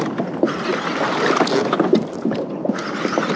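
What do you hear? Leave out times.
Sea water sloshing and lapping against a fishing kayak's hull, swelling in three rushes of hiss, with light knocks and taps throughout.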